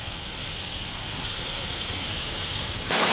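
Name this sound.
rifle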